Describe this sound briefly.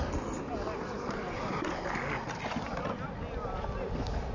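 Skateboards on concrete: wheels rolling.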